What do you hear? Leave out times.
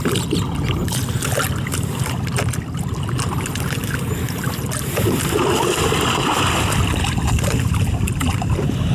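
Water lapping and splashing against the hull of a small outrigger fishing boat at sea, with scattered light knocks and clicks on the boat.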